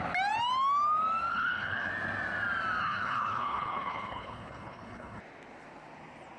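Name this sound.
fire truck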